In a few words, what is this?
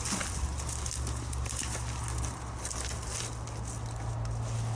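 plant rustling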